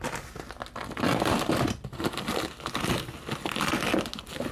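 White plastic padded mailer being crumpled and torn open by hand: irregular crinkling and rustling of the plastic, loudest about a second in and again near the end as it tears.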